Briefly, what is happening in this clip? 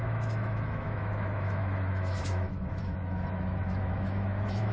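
Subaru WRX STI's turbocharged EJ20 flat-four engine under hard track driving, heard from inside the cabin.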